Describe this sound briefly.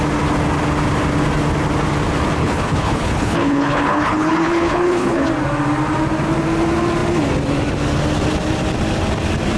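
Car engines droning at a steady cruise.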